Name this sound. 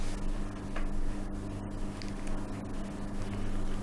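hum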